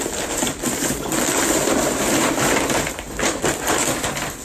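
Plastic mailer bag being opened and handled: irregular crinkling and rustling of thin plastic, in stop-start handfuls.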